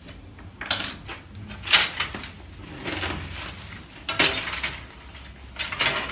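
Metal frame parts of a Salut-2 folding kayak clinking and rattling as they are handled and sorted, with rustling of their plastic bag, in irregular bursts about a second apart.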